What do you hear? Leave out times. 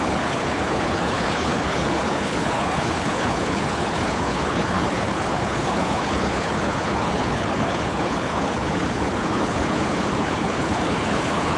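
Steady, even rush of city traffic noise, with no rise or fall and no single vehicle or train standing out.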